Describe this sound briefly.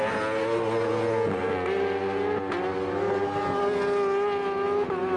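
Racing superbikes' inline-four engines at high revs, accelerating out of a corner.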